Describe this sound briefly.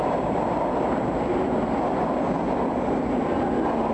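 TTC streetcar rolling slowly up to the platform in an underground station: a steady rumble of its wheels on the rails.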